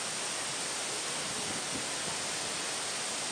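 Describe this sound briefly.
Steady rush of a large curtain waterfall, its many strands of falling water and spray making an even noise.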